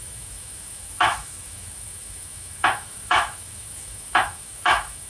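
Five light, sharp metallic clicks, the last four in two close pairs: the crown wheel of a Ford M86 differential being rocked back and forth against the pinion, its teeth knocking across the backlash gap as the backlash is measured.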